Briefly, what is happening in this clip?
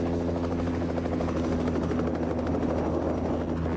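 Helicopter running in flight.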